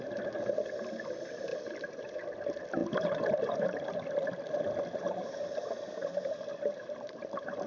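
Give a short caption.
Scuba diver's regulator breathing heard underwater.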